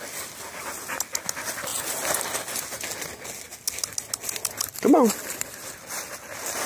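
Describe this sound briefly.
Dry fallen leaves rustling and crunching as two dogs move about in them and one rolls on its back.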